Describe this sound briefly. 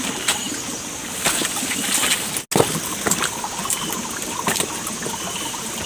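Forest ambience: a steady high-pitched hum with a bird's short chirps repeated in quick runs, and scattered clicks. In the last part a shallow forest stream trickles over stones and leaf litter.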